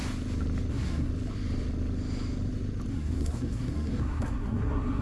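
Steady low hum of a boat motor running while the boat sits in place. About three and a half seconds in, a wavering higher tone joins it.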